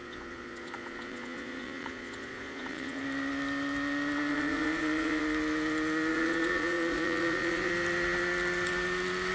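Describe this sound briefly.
Yamaha RD350 two-stroke parallel-twin engine running under the rider.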